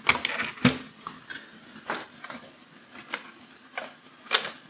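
Handling noise: scattered light clicks and knocks of circuit boards and cables being fitted inside a helmet frame, the loudest two within the first second and another near the end.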